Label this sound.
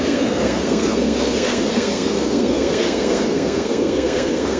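freight train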